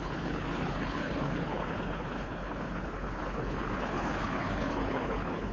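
Cars driving past on fresh asphalt: steady tyre and engine noise that swells as each vehicle goes by.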